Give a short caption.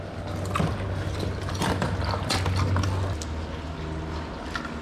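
Barnacles being knocked and scraped off a concrete bridge piling by hand at the waterline.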